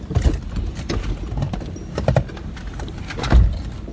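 A few light knocks and clicks, then one louder thump about three seconds in, over the low rumble of a car interior.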